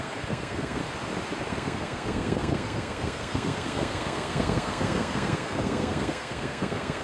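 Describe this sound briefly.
Ocean surf: small waves breaking and washing up the sand around the pier's concrete pilings, a steady rush of water that swells and eases.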